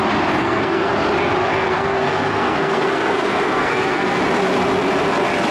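A pack of pickup race trucks running together around an oval track, their engines making a steady, unbroken drone as they pass.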